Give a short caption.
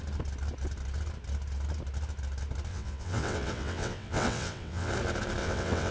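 Rebuilt Chevrolet 355 cubic-inch small-block V8 with a tunnel ram and a big solid-lifter camshaft, running on an engine stand and idling with the lope of its big cam.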